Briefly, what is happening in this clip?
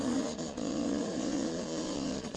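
Dirt bike engine running under way on a singletrack trail, its revs rising and falling again and again with the throttle.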